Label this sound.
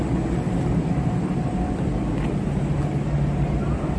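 machinery hum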